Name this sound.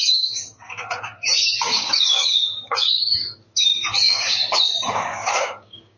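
lovebird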